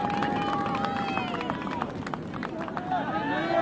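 Voices shouting across a soccer field: one long drawn-out shout that falls away after about a second and a half, then several short calls from different voices near the end.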